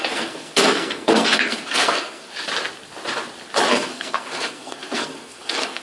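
Footsteps on the rock floor of a tunnel, echoing off the stone walls, about one to two steps a second and heaviest about half a second in.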